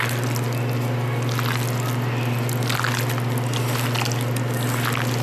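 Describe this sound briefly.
Hand squishing and mixing wet marinated chicken pieces with flour in a stainless steel bowl: soft, irregular squelches and light scrapes. A steady low hum runs underneath.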